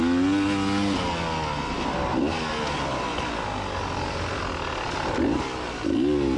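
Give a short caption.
Enduro motorcycle engines revving hard and backing off again and again, their pitch constantly rising and falling as the throttle is worked.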